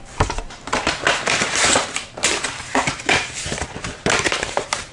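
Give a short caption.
Crinkling and rustling of plastic and foil packaging, with sharp crackles, as a sealed box of Panini Select basketball cards is opened and its foil packs are taken out and handled.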